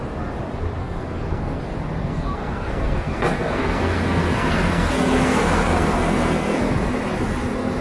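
City street traffic: a motor vehicle running on the road alongside, its rumble swelling into louder road noise about halfway through as it passes. A single sharp click just before the swell.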